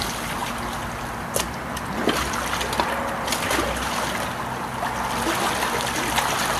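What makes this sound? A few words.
swimmer splashing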